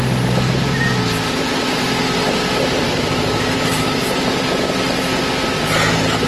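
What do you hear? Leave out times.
Off-road buggy's engine running hard on a dirt track, its pitch rising and falling as the driver accelerates and eases off.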